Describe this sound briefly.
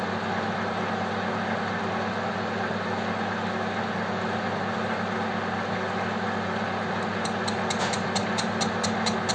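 Metal lathe running and turning aluminium, the tool taking an interrupted cut.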